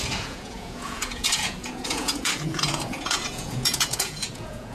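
Metal and glass decorative pieces clinking against each other and the wire shelving as they are picked up and handled: a string of light, irregular clinks and knocks.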